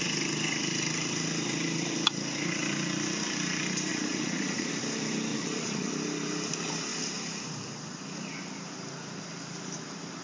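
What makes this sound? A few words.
engine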